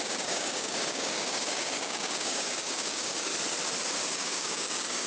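Small waterfall: water running over rock ledges in a steady, even hiss.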